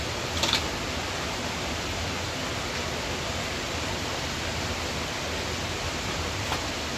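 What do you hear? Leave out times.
Steady rushing noise throughout.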